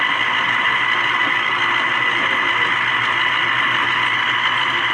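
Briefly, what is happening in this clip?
Philco Citrus Turbo electric citrus juicer running, its motor and reamer whirring steadily while an orange half is pressed down hard on the cone. The motor holds its speed under the pressure.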